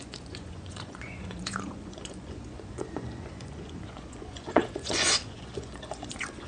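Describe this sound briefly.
Close-miked eating sounds: biting and chewing bone-in braised pork, with many small wet mouth clicks.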